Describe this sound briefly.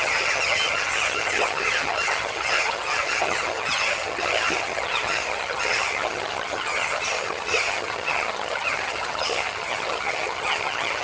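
A shallow stream flowing over stones: a steady rush of water with many quick gurgles and bubbling plinks over it.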